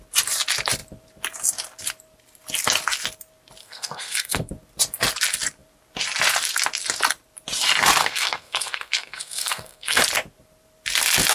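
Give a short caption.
Hands squeezing and kneading a large fluffy slime packed with foam beads and crunchy cubes, giving repeated bursts of crunchy crackling separated by short silent gaps.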